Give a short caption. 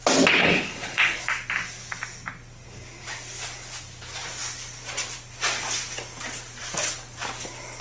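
Pool break.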